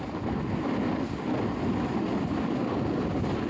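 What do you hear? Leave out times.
Wind buffeting the microphone together with the hiss and scrape of sliding over groomed snow while moving downhill.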